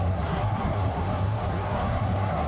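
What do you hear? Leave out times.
Steady wind rush and road noise on a camera mounted on a moving Kawasaki Ninja 1000SX, with the bike's inline-four engine running steadily under it.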